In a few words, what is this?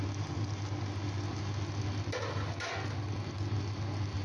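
motor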